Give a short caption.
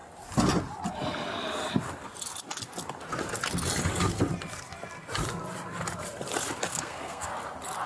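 Indistinct voices talking throughout, mixed with knocks, rustles and clinks from gear being handled and rubbing against a body-worn camera.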